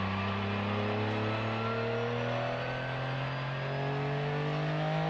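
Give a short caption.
Porsche 996 GT3 RSR's naturally aspirated flat-six race engine heard from the cockpit at full throttle.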